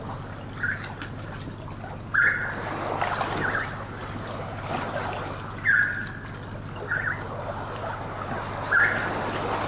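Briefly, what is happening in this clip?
Jungle-meets-ocean ambience: waves washing against a shore in slow swells.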